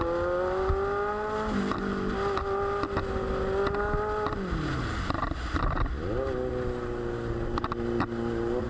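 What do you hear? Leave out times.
Kawasaki Z900's inline-four engine through an aftermarket Akrapovic exhaust, accelerating hard through the gears again and again: the pitch climbs and drops sharply at each shift, with frequent short sharp cracks in between.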